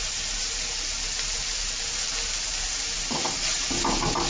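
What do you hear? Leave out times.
Shallots, garlic and julienned carrots sizzling in oil in a metal wok, stirred with a spatula that scrapes and knocks against the pan again and again.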